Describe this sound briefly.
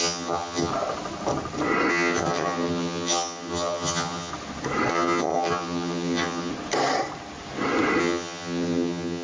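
A small steel hook pick working the pin stack of a padlock cylinder under bottom-of-keyway tension: irregular sharp metallic clicks as pins are lifted and set, with softer scraping between them.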